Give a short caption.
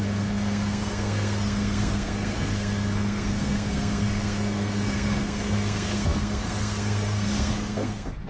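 Yamaha outboard motor driving a small aluminium boat at speed: a steady engine note over water rushing past the hull and wind buffeting the microphone.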